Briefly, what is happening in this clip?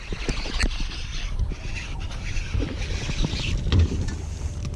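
Sounds of fishing from a bass boat.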